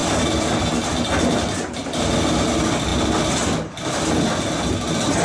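Chain hoist lifting a desktop CNC router out of its crate under load: a loud, continuous mechanical rattle with short breaks roughly every two seconds.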